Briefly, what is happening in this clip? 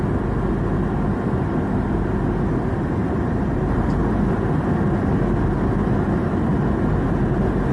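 Steady cabin noise of a jet airliner in flight: a constant low rush of engines and airflow heard from a window seat.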